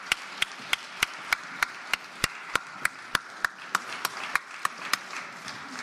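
Audience applause, with one set of sharp, evenly paced claps close to the microphone, about three a second, stopping near the end while the wider applause fades.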